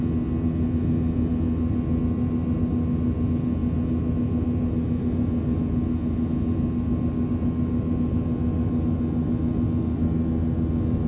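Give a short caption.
Cabin noise of a Boeing 737-800 climbing after takeoff, heard from a window seat beside its CFM56-7B turbofan engine: a steady drone with a strong low hum and faint steady whining tones above it.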